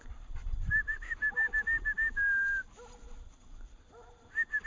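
A person whistling to call a dog back: a quick run of short, high notes at one pitch ending in a long held note, about half a second in and again near the end.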